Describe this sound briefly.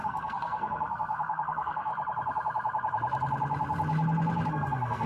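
Police car siren in a rapid warble, heard from inside the pursuing patrol car.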